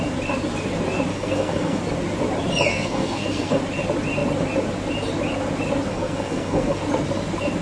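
Birds chirping in a steady series of short repeated notes, with one quick falling whistle about three seconds in, over a continuous babble of flowing water.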